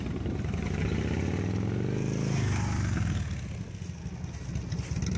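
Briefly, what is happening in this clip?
Harley-Davidson Electra Glide police motorcycle's V-twin engine running at low speed through tight cone turns, the throttle rising and falling over and over. The engine eases off briefly a few times between turns.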